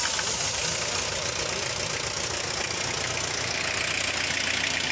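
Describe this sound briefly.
Toyota 3C 2.2-litre four-cylinder diesel engine idling steadily right after starting, being run to check that its freshly resealed injection pump no longer leaks fuel.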